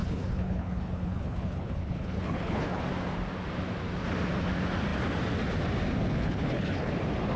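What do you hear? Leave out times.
Ocean surf breaking and washing up the sand, a steady rushing that swells and eases as each wave comes in, with wind buffeting the microphone.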